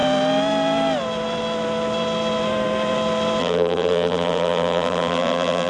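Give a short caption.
Quadcopter's electric motors and propellers whining steadily.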